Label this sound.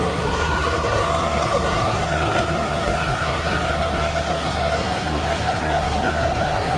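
floodwater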